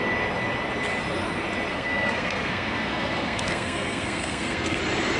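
Airbus A321-211 jet on short final, its CFM56 turbofan engines at approach thrust: a steady jet rumble with a faint steady whine on top.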